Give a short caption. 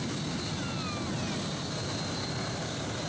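Competition pulling tractor's engines running at full power, loud and steady, with a constant high whine above the engine noise.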